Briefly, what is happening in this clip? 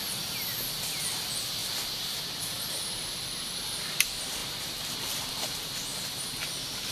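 Outdoor ambience: small birds chirping in short, high calls over a steady high-pitched hiss.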